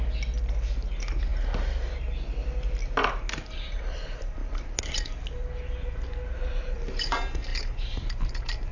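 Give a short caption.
Close-up eating sounds: chewing, and a hand mixing rice on a steel plate with scattered sharp clicks and clinks.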